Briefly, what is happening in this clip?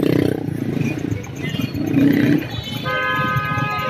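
Motorcycle engines running close by in a busy street, over the chatter of many people talking at once.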